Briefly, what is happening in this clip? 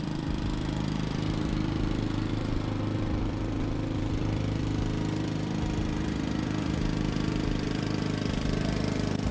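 Honda 21-inch walk-behind mower's single-cylinder four-stroke engine running steadily as it cuts grass.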